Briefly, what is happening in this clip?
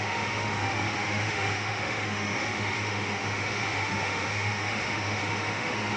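A motor boat's engine running steadily under way, a constant drone mixed with the rush of water from the wake along the hull.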